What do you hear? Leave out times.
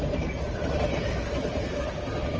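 Freight train of covered hopper cars rolling past at speed: a steady rumble and clatter of steel wheels over the rails.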